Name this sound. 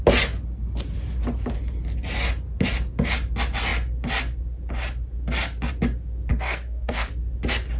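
pastel stick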